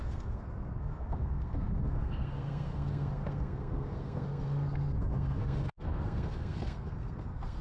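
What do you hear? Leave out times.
Wind rumbling and buffeting a head-mounted action camera's microphone in gusts, with scattered knocks from handling in a kayak.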